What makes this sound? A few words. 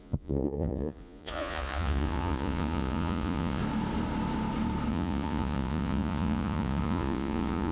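UTV engine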